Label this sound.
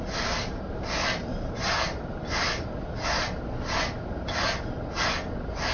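dog brush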